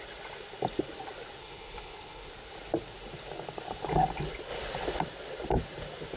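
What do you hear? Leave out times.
Muffled underwater pool sound picked up by a submerged camera: a steady faint hiss with scattered sharp clicks and a few soft knocks.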